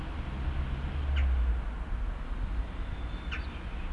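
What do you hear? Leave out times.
Outdoor ambience: a steady low rumble that rises and falls.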